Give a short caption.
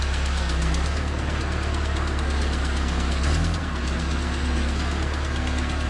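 John Deere 310SE backhoe's turbocharged diesel engine running steadily while the backhoe arm is worked.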